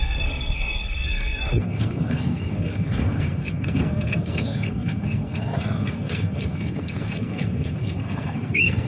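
Night insects trilling steadily and high, with scattered small clicks. Near the end come a few short, rising squeaks from a baby macaque.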